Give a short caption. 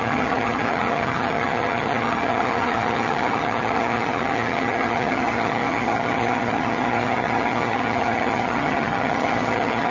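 Metal lathe running steadily as it turns down a welded steel shaft, a constant mechanical hum with a couple of held tones.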